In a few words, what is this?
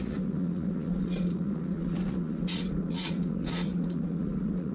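food handling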